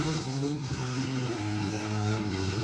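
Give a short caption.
Engines of several figure-8 race cars running and revving together, their pitch rising and falling as the cars accelerate and slow around the track.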